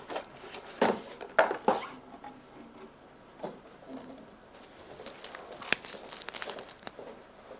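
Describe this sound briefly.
Scattered knocks, clicks and rustling of kitchen items being handled, including a tray of frozen Ferrero Rocher-style chocolate balls being carried and set down.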